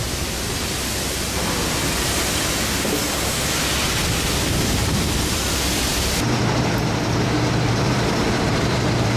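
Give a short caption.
Wind rushing over the microphone, a steady noise throughout.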